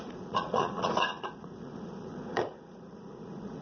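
Light knocks and clatter of products being handled on a tabletop as the toothpaste tube is put aside and the plastic vitamin bottle picked up: a few knocks in the first second or so, then a single sharp click about two and a half seconds in.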